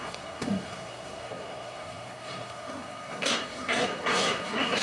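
Water buffalo calves feeding at buckets in a metal-railed pen, with a quick run of sharp knocks and clatters starting a little past halfway, as the calves bump their buckets and the pen rails.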